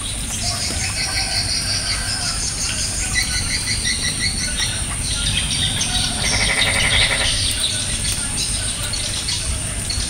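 A chorus of frogs calling in the rain: many fast pulsing trills overlap, with one louder pulsed croak about six and a half seconds in, over a steady high-pitched whine.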